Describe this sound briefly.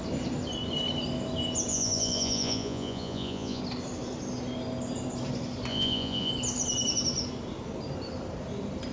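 Small songbirds singing.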